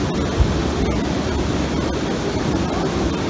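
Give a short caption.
Heavy rain pouring down as a steady, dense rushing noise.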